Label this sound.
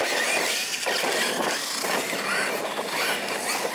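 RC truck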